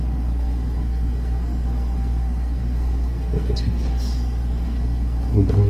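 A steady low hum runs under the recording, with faint brief sounds about three and a half seconds in and a short burst of the narrator's voice at the start and again near the end.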